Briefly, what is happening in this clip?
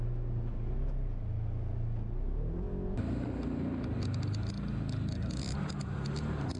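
Side-by-side UTV engine running as the machine drives through a tall, overgrown field, its level rising and falling with throttle and terrain.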